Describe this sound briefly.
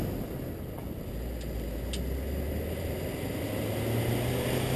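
Car driving on a rough mountain road: a steady low rumble of engine and road noise.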